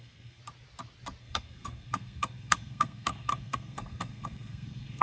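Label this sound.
wood carving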